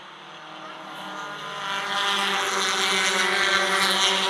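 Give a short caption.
Four-cylinder stock car engines running at racing speed.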